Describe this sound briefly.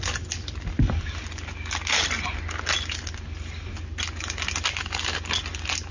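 Plastic packaging crinkling and small plastic toy parts clicking and tapping as they are handled, with a few louder sharp clicks and a steady low hum underneath.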